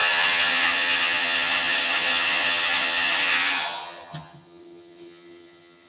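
Handheld hair dryer blowing steadily with a constant hum, switched off after nearly four seconds and winding down, followed by a single click. It is being used to warm masking tape on a painted panel so the tape peels off without leaving residue.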